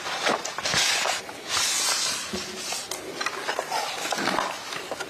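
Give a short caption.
Handling noise: a run of small clicks and knocks from objects being moved.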